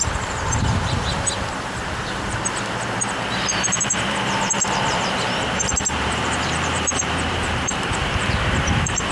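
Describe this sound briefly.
Songbird chirps.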